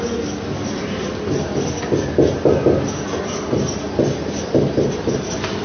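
Marker pen writing on a whiteboard, a run of short, quick strokes.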